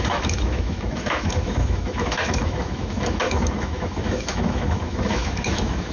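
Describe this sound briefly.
Front-loading washing machine drum tumbling wet laundry on the rinse cycle.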